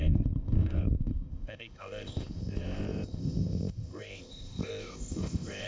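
Sheep bleating a few times, the calls wavering in pitch, over wind rumbling on the microphone. A plastic bag rustles as it is handled.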